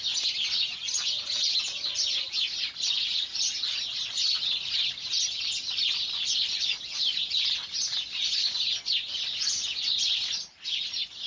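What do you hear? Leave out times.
Dense chorus of small birds chirping continuously.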